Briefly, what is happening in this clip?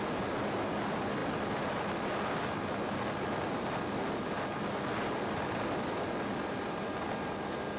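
Steady rushing wind and motor noise from an electric Multiplex EasyStar model plane in flight, heard through its onboard microphone. A faint motor whine runs through the first two-thirds and fades out as the throttle is cut back.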